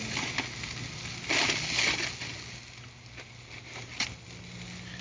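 Steak faintly sizzling over a charcoal grill, with a few short scrapes as a metal spatula works against the meat and grate, the first about one and a half seconds in.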